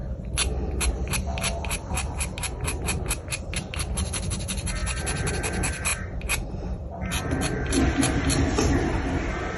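A black drawing pencil being sharpened by hand with a small blade, in quick, regular scraping strokes of about three or four a second that pause briefly about six and a half seconds in.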